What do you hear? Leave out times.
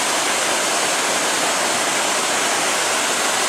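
Waterfall cascading down over large boulders: a loud, steady rush of falling water.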